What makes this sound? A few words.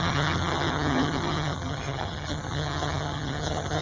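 car engine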